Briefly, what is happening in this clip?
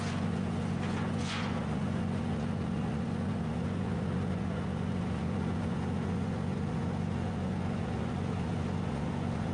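Mobile wood chipper's engine running steadily under load.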